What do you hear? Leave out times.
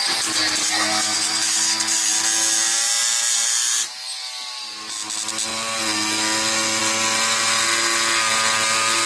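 Milwaukee oscillating multi-tool with a scraper blade running, scraping old foam weatherstripping and glue off an RV door frame.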